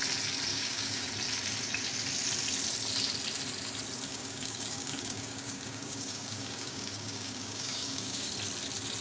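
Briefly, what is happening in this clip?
Bombay duck (lote fish) chops frying in hot oil in a pan, a steady sizzling hiss that swells a few times.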